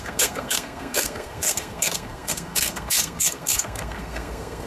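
Hand ratchet clicking in short back-and-forth strokes while tightening the clamp on the air-intake hose. About a dozen sharp clicks come in quick succession and stop about four seconds in.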